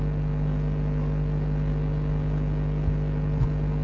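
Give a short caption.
Steady mechanical drone coming through a voice-chat microphone, which the listeners guess is a septic-tank vacuum truck pumping.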